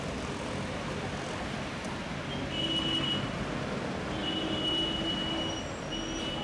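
Steady hiss of heavy rain and tyres on a flooded road. A vehicle horn sounds over it three times: a short honk about two and a half seconds in, then two longer blasts, the last one running on past the end.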